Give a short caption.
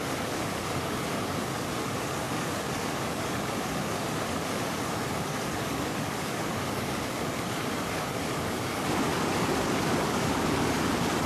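Fast mountain stream rushing over rocks: a steady, loud rush of white water. Its level steps up and down a few times as the shot changes.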